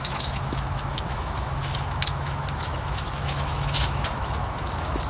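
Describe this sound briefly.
Mastiff–shar-pei mix puppy nosing and stepping through dry fallen leaves.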